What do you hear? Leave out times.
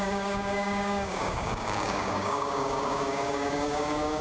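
Junior Rotax Max 125 cc two-stroke kart engine at racing speed, heard onboard. Its pitch climbs steadily along each straight and drops away sharply as the driver lifts and brakes for a corner, several times over.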